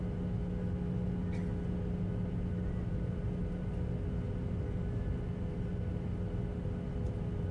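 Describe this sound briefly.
Steady airliner cabin noise from inside the plane: the jet engines' drone and rushing airflow with a constant low hum.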